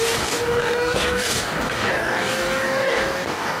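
Muddyfox Electric Avenue e-bike's electric assist motor whining as the pedals are turned, the assist cutting in straight away. A steady whine that rises slightly in pitch and stops about three and a half seconds in.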